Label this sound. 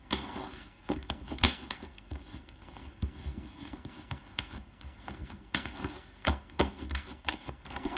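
slime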